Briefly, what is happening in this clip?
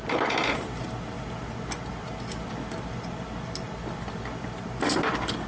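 Handling clatter of a guitar effects pedal's circuit board and plastic housing as the board is worked out of the case.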